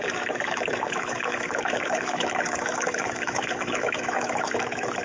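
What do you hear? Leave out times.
Water pouring and splashing steadily into a pond, with a continuous trickling rush and a faint low hum underneath.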